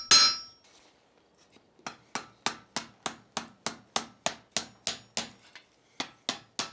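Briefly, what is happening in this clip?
Hand hammer striking red-hot flat bar stock on a steel anvil, forging it into a scroll.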